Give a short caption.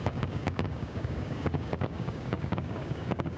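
Aerial fireworks display: a continuous barrage of shell bursts, with bangs and crackle packed close together over a steady low rumble.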